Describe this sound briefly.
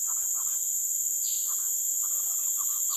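Steady high-pitched chorus of tropical forest insects.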